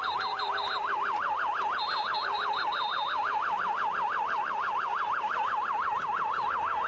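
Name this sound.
police siren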